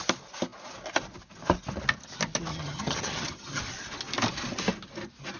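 Cardboard packing being handled and pulled out of a new toilet's box: irregular rustling and scraping with many small knocks and clicks.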